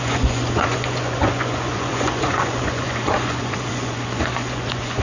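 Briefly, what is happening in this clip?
Irregular footsteps crunching on a gravel path over a steady low hum.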